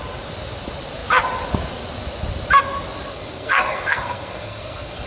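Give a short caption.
A dog barking, about eight short, fairly high barks spaced out singly and in quick pairs.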